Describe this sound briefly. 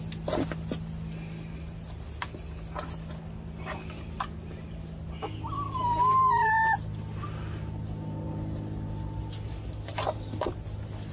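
Hens calling: four separate drawn-out calls.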